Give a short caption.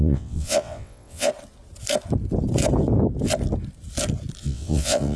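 Kitchen knife chopping green pepper on a wooden cutting board.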